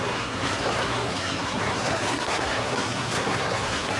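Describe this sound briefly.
Ocean ambience: a steady rush of water with a low hum underneath and scattered faint crackles.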